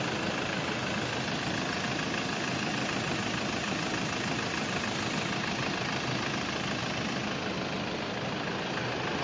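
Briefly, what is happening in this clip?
Ford Duratorq 2.2 four-cylinder diesel in a Land Rover Defender idling steadily, heard close up over the open bonnet.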